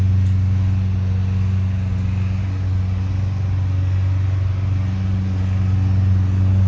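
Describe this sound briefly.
Steady low hum of an idling engine.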